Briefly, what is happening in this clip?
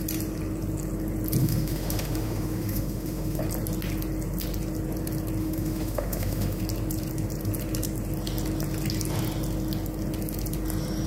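Sugar glider licking and chewing mashed mealworms, making faint, scattered wet clicks and smacks over a steady low hum.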